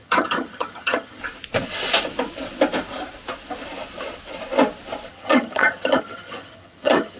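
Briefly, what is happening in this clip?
A hand screwdriver undoing the cover screws of a Victron RS450/100 MPPT charge controller, with the housing being handled.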